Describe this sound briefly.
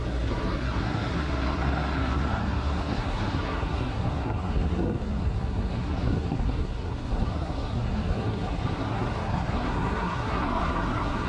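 Motor vehicle running on the road: a steady, loud engine and road rumble, heavy in the low end.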